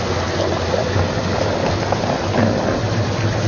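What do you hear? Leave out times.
Water rushing steadily.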